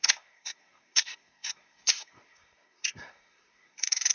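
Hand ratchet working on the water pump bolts of an Audi 3.0 V6: single sharp clicks about every half second, then a fast run of ratchet clicks lasting under a second near the end.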